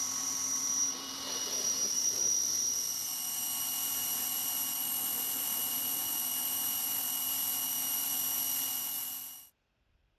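Pressure washer running with a steady high whine while its jet sprays against house siding, the spray hiss swelling a second or two in. The sound cuts off just before the end.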